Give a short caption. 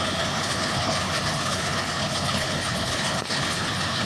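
Massey Ferguson 375 tractor's diesel engine running steadily as it drives a front-mounted reaper through standing wheat. The sound slowly fades as the tractor moves away.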